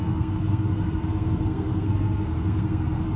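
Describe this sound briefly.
Steady cabin noise inside a Boeing 757: engine and airflow hum with a low, pulsing throb, holding an even level throughout.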